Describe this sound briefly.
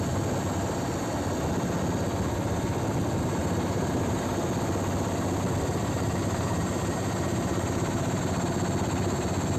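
Steady drone of an aircraft engine heard from inside the cabin: an even rushing noise with a low hum beneath it, unchanging throughout.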